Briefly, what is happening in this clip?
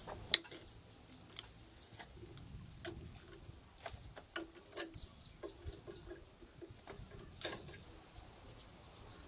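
Irregular metal clicks and clinks of a hand tool against a rusty motorcycle's handlebar clamp and its bolts, some with a short ring.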